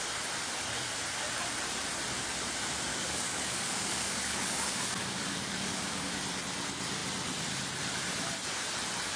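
Heavy rain pouring steadily onto a flooded street, a dense even hiss, with a vehicle engine humming faintly at times as cars drive through the floodwater.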